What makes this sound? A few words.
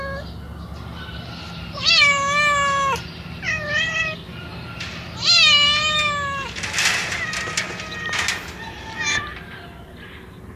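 cat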